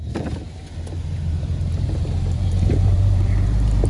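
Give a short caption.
Pickup truck driving on a snow-covered road, heard from inside the cab.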